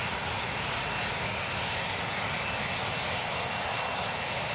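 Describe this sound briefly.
Large airplane's engines running loud and steady.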